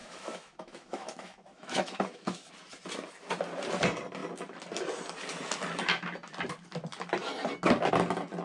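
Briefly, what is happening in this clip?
Packaging from an RC buggy kit being torn open and handled: dense, irregular rustling and crackling with many sharp clicks.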